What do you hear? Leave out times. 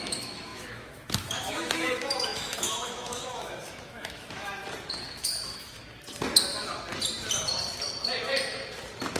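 Basketball game in a gym: the ball bouncing on the hardwood court in sharp thuds, under the steady voices of players and spectators calling out, echoing in the large hall.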